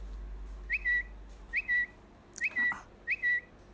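A short high whistled call, a quick upward flick settling into a brief steady note, repeated four times at a steady pace of a little more than one a second. A low hum fades out within the first second and a half, and there is a brief rustle about two-thirds of the way through.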